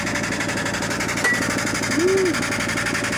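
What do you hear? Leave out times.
An engine running steadily with a fast, even pulse while a crawler's track pin is pressed back into its link.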